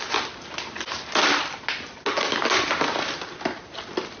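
Plastic stand-up pouch of granola crinkling as it is pulled open and handled, in a run of sharp crackles, the loudest about one and a half seconds in, then fingers reaching into the granola.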